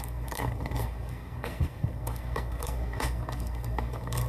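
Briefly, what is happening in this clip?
Packaging of a boxed Bluetooth headset being cut and torn open by hand.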